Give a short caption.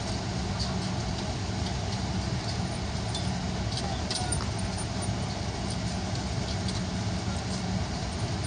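A vehicle's engine idling steadily, heard from inside its cabin.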